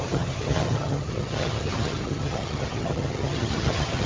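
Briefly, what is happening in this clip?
Tropical-cyclone wind blowing hard and buffeting the microphone, a steady rush broken by irregular low thumps.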